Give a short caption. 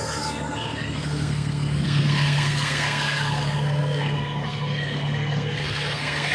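Fishing boat's engine running steadily under load while it tows a disabled boat, over water rushing and splashing against the hull.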